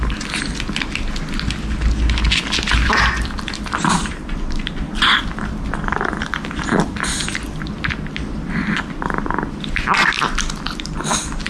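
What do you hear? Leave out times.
Maltese puppies playing.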